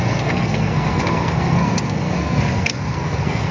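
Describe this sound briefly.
A steady low engine-like drone under the shuffling noise of a walking crowd, with a few sharp clicks.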